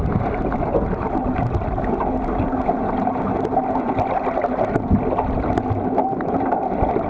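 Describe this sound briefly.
Underwater noise from a camera submerged in the sea: a steady, dense rushing and gurgling of moving water.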